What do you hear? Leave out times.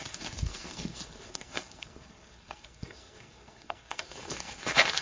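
Footsteps crunching on gravel.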